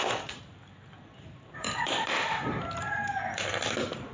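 Hard clacks of metal scissors and a plastic spray bottle being set down on a tiled floor. A rooster crows in the background over the middle.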